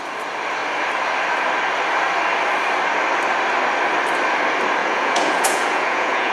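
Large crowd applauding, swelling over about a second and then holding steady, with a few sharp clicks in the second half.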